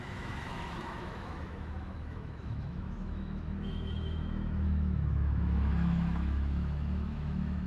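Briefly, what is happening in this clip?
Street traffic.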